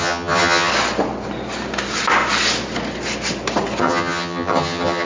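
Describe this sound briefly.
Stiff cardstock being folded along a scored line and handled on a wooden board: paper rustling and rubbing with light taps.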